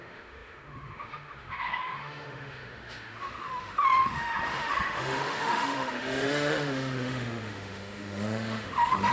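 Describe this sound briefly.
Rally car engines driven hard on a loose dirt stage, revving up and dropping back again and again through the gears, with tyre noise on gravel. The first car grows louder as it approaches.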